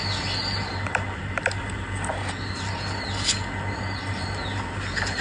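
Light clicks and taps of silicone baking cups being handled and set down on the counter as butter is brushed into them, with several faint high squeaks.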